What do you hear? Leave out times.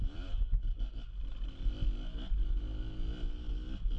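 Off-road dirt bike engines running and revving hard as the bikes climb over rocks and roots, heard through an on-bike camera with wind and rumble on the microphone.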